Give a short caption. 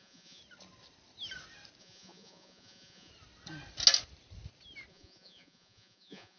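Short bird chirps falling in pitch, scattered through.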